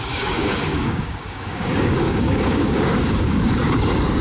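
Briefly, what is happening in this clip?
Twin turbofan engines of an Embraer E-Jet regional airliner at takeoff thrust during the takeoff roll and liftoff.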